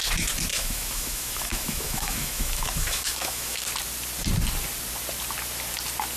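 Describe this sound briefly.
Treeing Walker Coonhound chewing a Skittle: irregular smacking and clicking of its jaws, with a couple of louder thumps along the way.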